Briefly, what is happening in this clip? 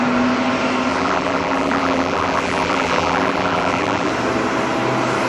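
British Airways Boeing 787 jet engines at takeoff power as the airliner rolls down the runway and climbs away: a steady, loud jet roar with slowly rising tones running through it.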